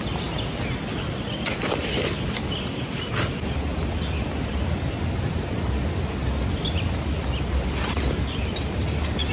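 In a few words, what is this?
bird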